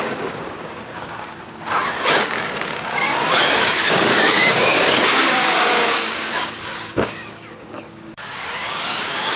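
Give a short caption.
Large electric RC monster truck running flat out over dirt jumps: its motor whines up and down in pitch with each burst of throttle.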